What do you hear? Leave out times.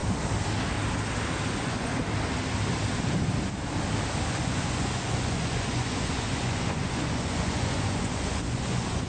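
Wind buffeting the microphone over choppy sea washing against a quay wall: a steady, loud noise.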